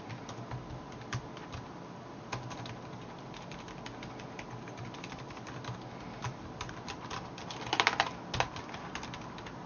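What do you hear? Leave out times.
Typing on an iNote Fusion FS 86367KM wireless keyboard with pantograph (scissor-switch) keys: light, irregular key clicks.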